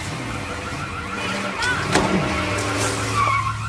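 SUV engine revving and tyres skidding as it reverses at speed, loudest about two to three seconds in, with a repeating chirping tone over it.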